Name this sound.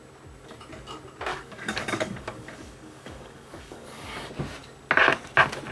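handling noise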